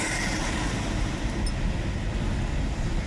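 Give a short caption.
Car driving: a steady low rumble of road and engine noise.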